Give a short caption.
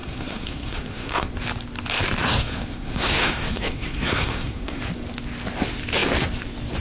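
Hook-and-loop straps of a heavy-duty leg stabilizer brace being pulled open and pressed shut: a series of tearing sounds.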